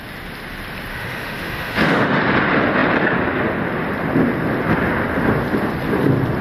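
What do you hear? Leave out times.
Thunderstorm: low thunder rumbling.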